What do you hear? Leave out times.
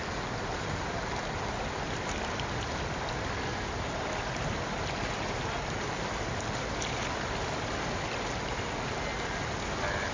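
Steady rushing water with a low engine hum from a boat under way on the harbour, unchanging in level.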